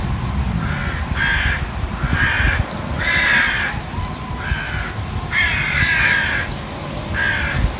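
A crow cawing repeatedly: about seven harsh caws, roughly one a second, with a longer drawn-out caw about two-thirds of the way through.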